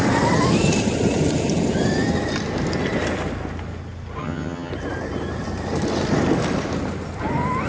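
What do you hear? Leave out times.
Traxxas X-Maxx electric RC monster truck being driven on gravel. Its brushless motor whines upward in pitch with each burst of throttle, several times over, above a swelling rush of noise from the tyres on loose gravel.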